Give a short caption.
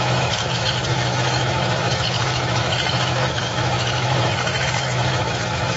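Scroll saw running steadily, its reciprocating blade cutting through thin wood, with a steady low motor hum under the cutting noise.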